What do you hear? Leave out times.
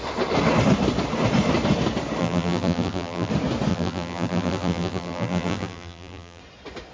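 A five-car electric limited express train passing close by.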